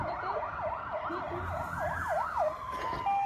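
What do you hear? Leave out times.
Sirens of arriving emergency vehicles, a fire engine and an ambulance.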